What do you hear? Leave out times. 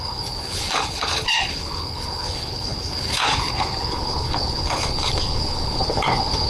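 A steady high-pitched insect drone, with scattered sharp clinks and knocks of handled utensils or dishes coming irregularly throughout.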